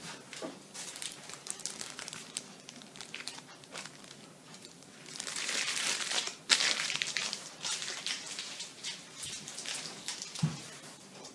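Crinkling and rustling with scattered light clicks, like something being handled. About five and a half seconds in comes a louder, hissing rustle that ends in a sharp click, and there is a soft thump near the end.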